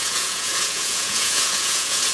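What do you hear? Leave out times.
Diced onion and minced garlic sizzling steadily in hot olive oil in an enamelled pot, with a spatula stirring and scraping them around.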